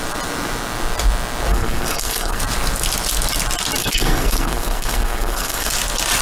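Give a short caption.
Baseball card pack wrapper being torn open and crinkled by hand, in two stretches of crackly rustling with a few soft handling clicks before them.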